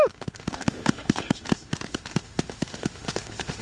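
A short voiced exclamation right at the start, then a steady run of sharp, irregular clicks, several a second.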